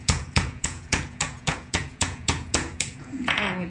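Wooden meat mallet pounding a raw whole chicken on a plastic cutting board to tenderize the breast. It lands about a dozen quick, even blows, roughly four a second, which stop about three seconds in.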